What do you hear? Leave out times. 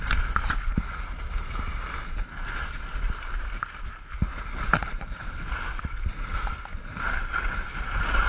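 Skis sliding and scraping steadily over packed snow on a downhill run, with wind rumbling on the camera microphone and a few brief clicks.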